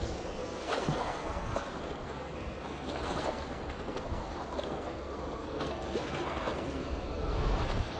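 Stand-up paddle dipping into sea water with a splash every second or two, and water lapping against the paddleboard. Wind buffets the microphone, strongest about seven and a half seconds in.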